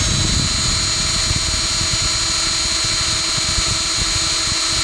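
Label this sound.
drill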